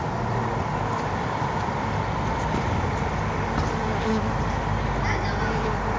Rue de Cortenbach, Bruxelles, Belgique - Children and bees
Enfants et abeilles.